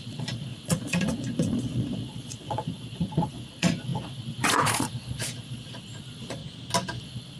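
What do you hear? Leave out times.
Light clicks and taps of exhaust gaskets being handled and slid onto metal header flanges.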